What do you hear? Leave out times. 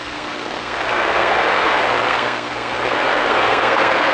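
CB radio receiver hiss on an empty channel after the other station unkeys.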